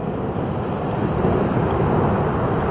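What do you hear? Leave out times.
Ocean surf.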